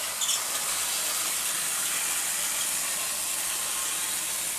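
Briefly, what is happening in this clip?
A 009-scale narrow-gauge model train, a Mountaineer locomotive hauling a short train of coaches and vans, running around the layout's track: a steady hissing run noise from its small motor and wheels on the rails.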